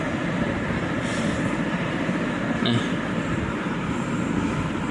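Steady, even background noise with a constant hum, with one brief short sound about two and a half seconds in.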